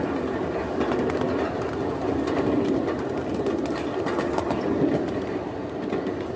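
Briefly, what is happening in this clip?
Ridable miniature railway train rolling along its track: a steady running noise of wheels on rail, with occasional faint clicks.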